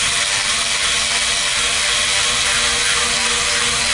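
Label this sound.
electric toothbrush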